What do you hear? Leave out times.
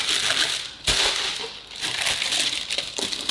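Tissue paper rustling and crinkling in repeated waves as hands fold it back inside a shoe box.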